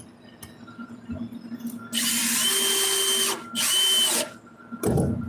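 Cordless drill/driver driving a screw through a metal tie-down anchor plate into a wooden trailer floor, in two runs: one of about a second and a half, then a shorter one as the screw seats. A single thump follows near the end.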